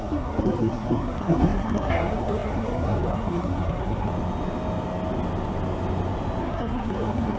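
Tobu Tojo Line electric train running at speed, heard from inside the passenger car: a steady low rumble of wheels on rail with a faint hum above it.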